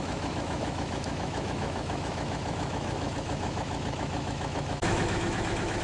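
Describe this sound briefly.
Boat engine running steadily under way, a continuous drone.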